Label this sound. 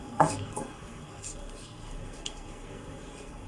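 cookware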